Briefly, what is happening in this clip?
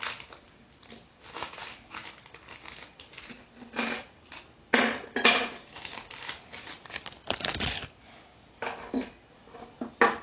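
A thin clear plastic bag crinkling and rustling as hands pull LEGO pieces out of it, with scattered sharp clicks of the plastic pieces, a few of them louder.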